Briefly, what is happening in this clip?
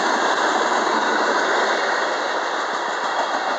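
Freight cars of a mixed manifest train rolling past close by.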